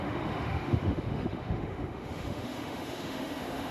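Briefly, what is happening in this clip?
Fire engine's diesel engine running as the truck drives along and passes close, a steady heavy rumble.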